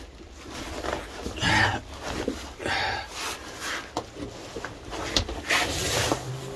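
A caver breathing hard as he crawls through a cramped limestone cave passage: a few noisy breaths, about four, with small scrapes of body and clothing against rock.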